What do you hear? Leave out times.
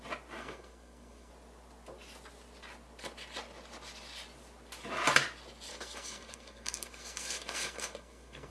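Paper, card and tissue paper rustling and being shifted around inside a stationery box. The handling comes in short bursts separated by quiet pauses.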